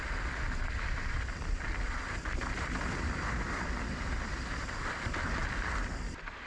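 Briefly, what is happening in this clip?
Mountain bike rolling along a loose, gravelly dirt trail, with the tyres hissing and crunching and wind buffeting the camera microphone as a low rumble.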